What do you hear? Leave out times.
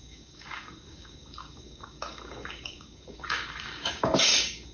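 Metal cake server and dishes being handled: soft rustling.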